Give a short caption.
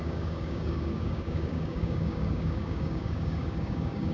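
Mini amphibious excavator's diesel engine running steadily, its level swelling and easing a little as the hydraulics work the boom and bucket.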